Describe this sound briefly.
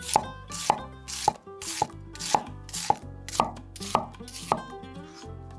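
Kitchen knife chopping a red onion on a wooden cutting board.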